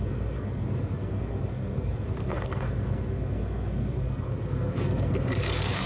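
Steady low hum of a shop's background noise. A brief rustle comes about two and a half seconds in, and from about four and a half seconds in there is louder rustling and handling noise as goods on the shelf are touched.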